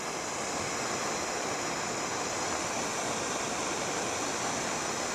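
Handheld gas torch burning with a steady rushing hiss, its flame played over the blades of pruning shears to sterilise them. It grows slightly louder about half a second in.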